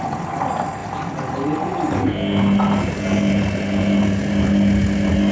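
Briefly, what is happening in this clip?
IFB front-load washing machine running its wash cycle, the drum turning wet, sudsy laundry with a steady mechanical hum.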